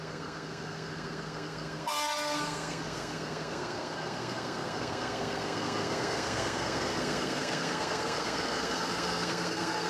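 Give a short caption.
Alsthom diesel-electric locomotive (ALS 4119) pulling a passenger train out of the station, its engine running steadily and growing louder as it approaches.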